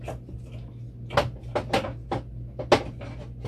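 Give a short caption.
Irregular clicks, knocks and short scrapes of hard plastic and metal parts being handled as a component is fitted back into the open machine, over a low steady hum.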